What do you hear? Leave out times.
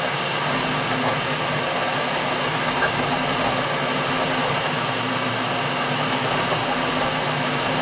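Flashforge 3D printer running a print: a steady whir of fans and motors, with a low hum that comes and goes as the print head moves.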